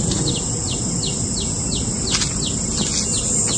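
Insects droning steadily at a high pitch, with a rapid, even run of short falling chirps, about four a second.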